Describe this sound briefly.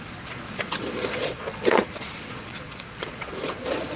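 Meat cleaver chopping scoring cuts into a raw mutton leg on a metal tray.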